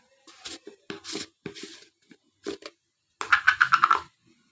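Spatula scraping and stirring through kadhi in an iron kadai: a few separate scrapes, then a quick run of strokes about three and a half seconds in, the loudest part.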